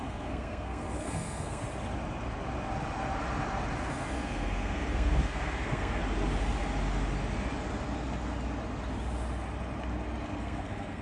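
The Fair Maid workboat's engine running with a steady low rumble, louder for a couple of seconds around the middle, as the boat works at plough dredging.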